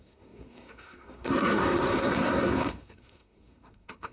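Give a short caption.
A metal clink.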